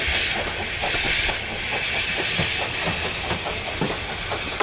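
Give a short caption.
LNER Class J72 0-6-0 tank engine running toward the station at a distance, with a steady hiss of steam over low, irregular thumps.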